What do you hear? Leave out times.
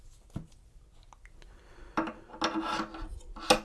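Metal clamp of a Condor Dolphin XP-005 key-cutting machine being unscrewed with a screwdriver, lifted off and swapped for another clamp: bursts of metal scraping and clinking.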